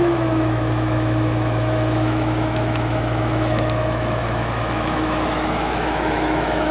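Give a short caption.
Neuson 9002HV forestry harvester's diesel engine and hydraulics running steadily with a constant hum that rises a little in pitch under load a few times.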